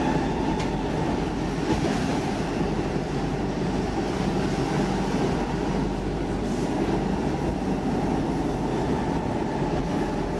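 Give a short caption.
Stockholm Metro C14 subway car running, heard from inside.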